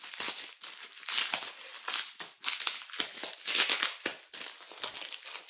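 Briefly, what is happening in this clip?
Crinkly package wrapping being worked open slowly by hand, a dense run of irregular crackles and rustles.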